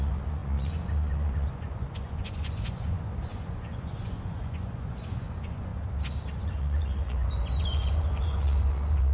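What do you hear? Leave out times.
Bird calls.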